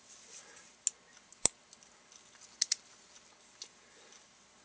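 A few sharp metal clicks and one louder knock about one and a half seconds in, as a long steel wood screw is handled and set against the tip of a magnetized screwdriver.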